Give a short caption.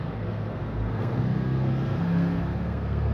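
Low engine drone of a motor vehicle.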